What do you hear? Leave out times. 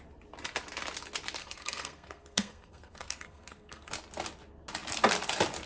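Plastic bags of dashi packs and a cardboard box being unpacked by hand: crinkling and rustling in three long spells, with a couple of sharp clicks between them.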